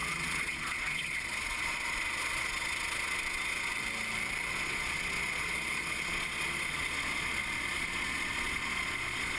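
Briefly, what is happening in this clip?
Go-kart engine running steadily at racing speed, heard from on board.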